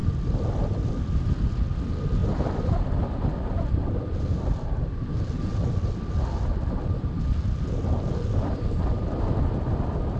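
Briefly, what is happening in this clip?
Airflow buffeting a wing-mounted camera's microphone on a hang glider in flight: a steady heavy low rumble with irregular gusty surges. A faint steady high tone runs through it.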